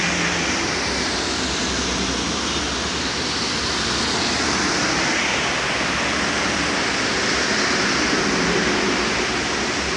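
A steady, loud rush of heavy rain, mixed with the hiss of tyres from traffic passing on the wet toll road.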